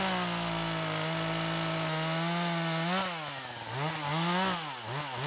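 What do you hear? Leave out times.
Husqvarna 435 two-stroke chainsaw cutting a felled pine log at full throttle.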